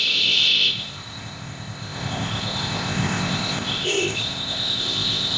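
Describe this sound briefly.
Traffic noise of cars and motorbikes crawling along a waterlogged road, with vehicle horns honking again and again.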